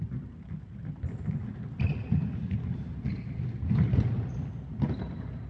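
Running footsteps and ball thuds on a sports hall floor, echoing through the hall, with several sharp knocks and short, high squeaks of shoes on the court.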